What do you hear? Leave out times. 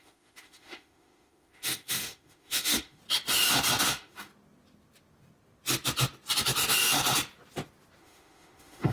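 Hand woodworking on a pine frame: scattered knocks and clicks of wood and tools being handled.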